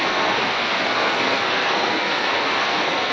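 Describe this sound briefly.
Steady rain falling on palms and trees.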